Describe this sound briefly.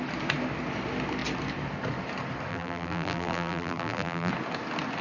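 HO-scale model train running on PIKO track.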